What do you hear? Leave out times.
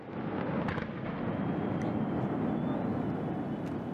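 Fireworks display: aerial shells bursting in a dense, continuous crackle and rumble.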